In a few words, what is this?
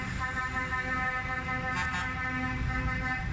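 tractor horn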